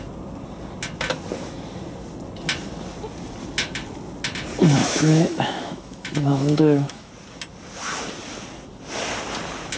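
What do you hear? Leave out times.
Small metal parts of a clutch pedal box and servo linkage being handled and fitted: scattered clicks, clinks and light knocks.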